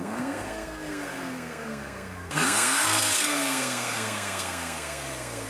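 A car engine free-revved twice in park: each rev climbs quickly and then dies away slowly, the second a little louder than the first. The sound cuts off abruptly near the end.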